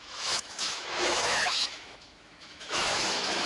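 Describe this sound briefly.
Adhesive tape being worked by hand close to the microphone.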